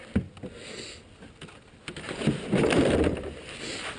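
Plastic snowmobile hood being handled and lowered shut: a light knock about half a second in, then a rustling scrape ending in a clunk about three seconds in.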